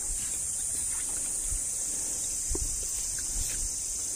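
Steady high-pitched drone of insects, with a few soft low knocks of handling about halfway through.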